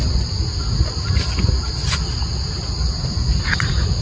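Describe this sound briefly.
Steady high-pitched insect chorus, typical of crickets or cicadas, over a low rumble.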